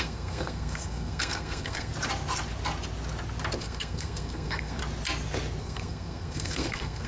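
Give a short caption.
Scattered clicks, taps and light rattles of hands handling cables, connectors and parts inside an open desktop computer's metal case.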